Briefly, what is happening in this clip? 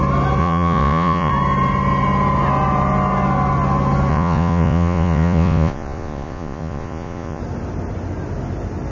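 Low, steady drone of ships' engines and machinery in a harbour.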